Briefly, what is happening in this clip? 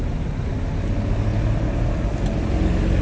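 Steady low rumble of road traffic and vehicle engines on a busy city avenue.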